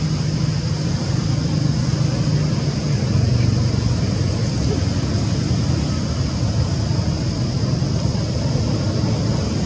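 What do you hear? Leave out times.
Steady outdoor background noise: a continuous low rumble with a steady high hiss over it.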